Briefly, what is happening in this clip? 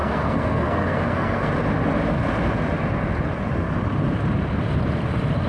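Cars, a small flatbed truck and a UAZ off-roader driving one after another through a potholed crossroads: engines and tyres passing, with a steady rumble.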